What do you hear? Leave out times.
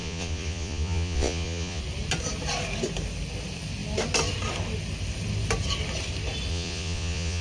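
Sliced coconut heart sizzling in a nonstick frying pan as a metal slotted turner stirs and scrapes it.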